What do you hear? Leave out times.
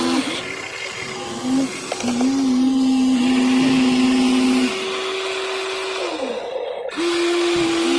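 Huina 1593 RC excavator's electric motors whining as the arm and bucket work, the whine jumping between two pitches and dipping and rising again as the motors start, stop and take load, over a rough scraping of dirt and gravel.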